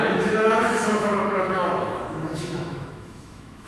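A man talking for the first two seconds or so, then a quieter pause near the end.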